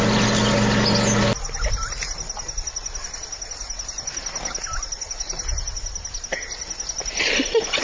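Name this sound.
elephant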